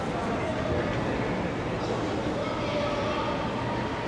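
Steady rumbling hall noise with voices calling out faintly over it.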